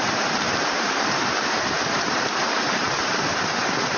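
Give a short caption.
Heavy monsoon rain pouring down steadily, with runoff water running across the ground.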